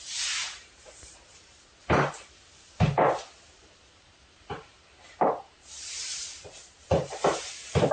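High-heeled platform shoes clicking on a hard floor as the wearer shifts her feet and turns, in irregular steps, some in quick pairs, with a couple of soft swishes of rubbing fabric between them.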